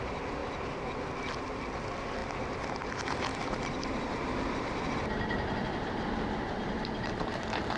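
A car tyre rolling slowly over a bunch of overripe bananas and crushing them, over the steady noise of the car. Clusters of crackles and squishes come about two and a half seconds in and again near the end as the fruit is squashed flat.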